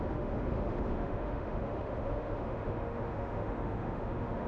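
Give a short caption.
Yamaha Super Ténéré parallel-twin motorcycle cruising at a steady speed, its engine hum mixed with steady wind and road noise at a helmet-mounted microphone.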